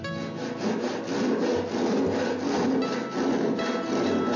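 Hand saw cutting wood in quick, steady strokes that stop suddenly near the end.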